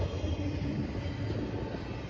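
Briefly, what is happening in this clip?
Double-stack intermodal freight cars rolling past: a steady, fairly loud rumble and clatter of steel wheels on the rails.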